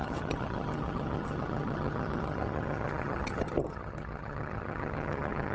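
Tractor engine running steadily while working its front loader; its note dips briefly about three seconds in and builds back up.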